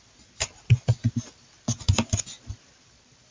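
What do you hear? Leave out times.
Computer keyboard typing: a few stray clicks.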